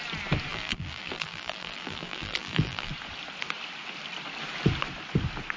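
Steady hiss of rain falling on the lake surface and a kayak, with scattered sharp ticks, the loudest about a second in, and a few dull knocks.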